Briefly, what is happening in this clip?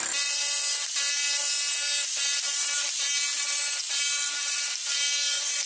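Milwaukee K545S 1300-watt electric SDS-max breaker hammer running steadily while its chisel bit breaks up packed earth and stone, on its low setting.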